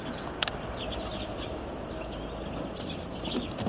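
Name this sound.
bird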